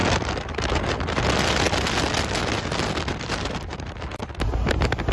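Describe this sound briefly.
Wind buffeting the phone's microphone in an open-top convertible driving at highway speed, over a low road rumble.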